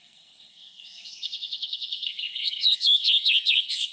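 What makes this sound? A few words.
songbird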